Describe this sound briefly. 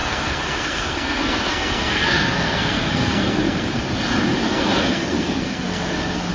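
A Boeing 737-800's CFM56 jet engines running as the airliner rolls out after landing on a wet runway, over a hiss of water spray.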